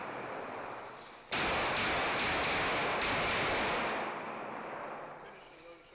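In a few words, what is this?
pistol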